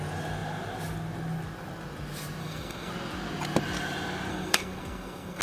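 A steady low hum, with three sharp clicks in the second half as the aluminium SSD enclosure and its latch mechanism are handled.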